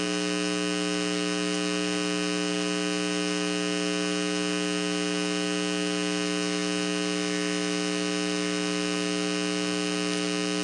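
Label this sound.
mains hum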